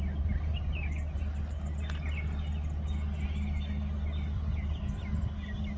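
Small birds chirping in many short high calls over a steady low rumble that runs underneath throughout.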